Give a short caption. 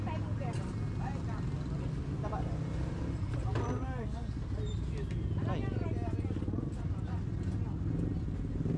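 Busy market food-stall ambience: several people talking indistinctly, with clear bits of voice now and then, over a steady low rumble.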